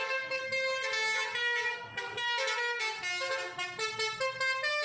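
City bus's multi-tone "telolet" horn playing a quick tune of loud, stepped notes, one after another, cutting off suddenly near the end.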